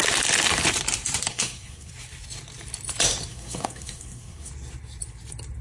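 Packaging crinkling and rustling as items are handled, stopping about a second in. About two and a half seconds in there is a single sharp click, then a few faint ticks.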